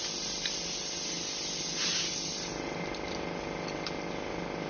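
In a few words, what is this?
spray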